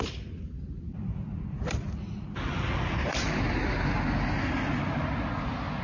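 Golf club heads striking teed golf balls: three sharp, single cracks about a second and a half apart, each a full swing hitting off the tee.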